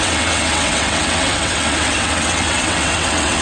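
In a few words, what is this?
crane engine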